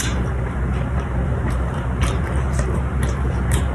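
Close-up chewing of a mouthful of fried shrimp-and-pork spring roll (chả giò), with faint crisp clicks every half second or so over a steady low hum.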